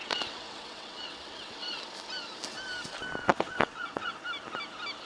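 Birds calling over and over in short honking notes, coming thicker in the second half, with a few sharp knocks, the loudest about three and a half seconds in.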